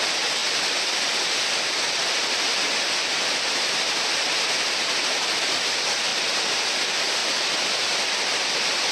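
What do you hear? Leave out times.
Whitewater rushing steadily through a river hole, the churning, foaming water of a standing wave.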